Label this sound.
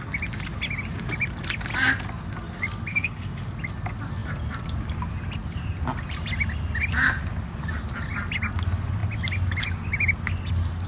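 duckling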